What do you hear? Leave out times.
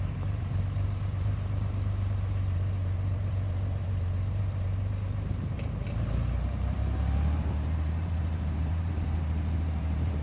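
John Deere 3130 tractor's diesel engine running steadily as the tractor is driven along.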